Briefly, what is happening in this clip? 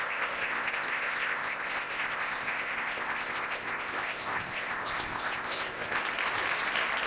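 Audience applauding.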